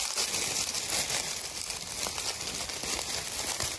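Dense, continuous crackling and rustling of dry leaves, full of small snaps, starting abruptly.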